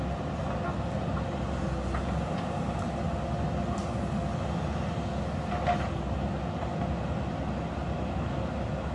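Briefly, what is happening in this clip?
JCB backhoe loader's diesel engine running steadily under load while the backhoe arm digs, with a few sharp knocks from the arm and bucket.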